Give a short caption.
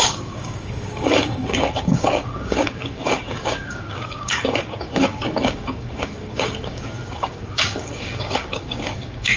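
Close-up eating sounds: faint chewing and crunching of a meal of rice and fried fish eaten by hand, with a handful of sharper crunches standing out among softer mouth clicks.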